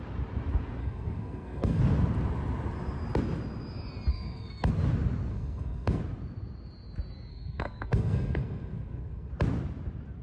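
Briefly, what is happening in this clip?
Aerial fireworks bursting overhead.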